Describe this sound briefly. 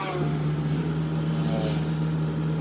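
Steady low hum of a car running, heard from inside the closed cabin.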